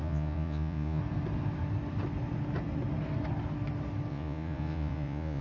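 Steady low rumble of distant traffic with a faint steady hum, and a few faint scattered clicks from kittens crunching dry kibble.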